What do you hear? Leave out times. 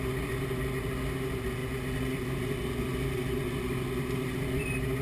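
Mercury 175 hp two-stroke oil-injected XR2 outboard powerhead driving a Mercury Sport Jet pump. It runs steadily at low throttle with no revving while the boat is turned during a low-speed steering check.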